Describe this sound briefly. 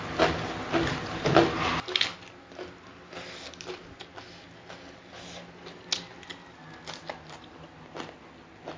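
A person biting and chewing crunchy food close to the microphone.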